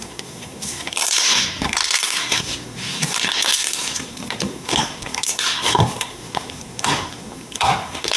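Glossy, creamy slime being pressed and kneaded by hand, popping and clicking as trapped air bubbles burst. The pops come in quick clusters, starting about a second in and recurring every second or two.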